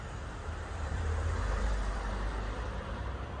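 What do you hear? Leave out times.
Road traffic going by.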